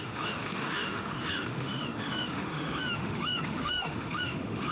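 A flock of seabirds calling faintly in many short, repeated, overlapping cries, over a light steady hiss of seaside ambience.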